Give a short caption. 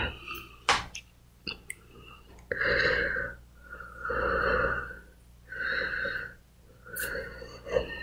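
A person's breathing close to the microphone, faint and regular.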